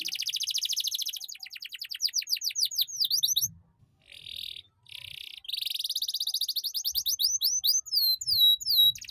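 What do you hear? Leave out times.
Domestic canary singing.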